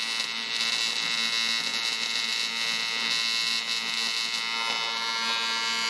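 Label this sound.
welding arc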